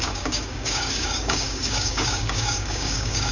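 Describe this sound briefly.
Wooden spatula stirring and scraping broken pieces of dry Maggi noodles around a nonstick pan as they roast, with many light clicks and rustles from the loose noodle pieces over a steady low hum.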